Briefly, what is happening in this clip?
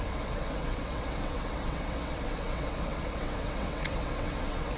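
Steady droning background noise.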